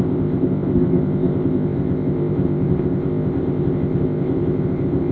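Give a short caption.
Steady drone of a jet airliner in flight, heard inside the passenger cabin: engine and airflow noise, deep and unchanging.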